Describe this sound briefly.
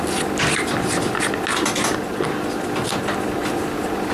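Small clicks and taps of a glass lab bottle and its plastic screw cap being handled on a workbench, the cap unscrewed and put back on, over a faint steady hum.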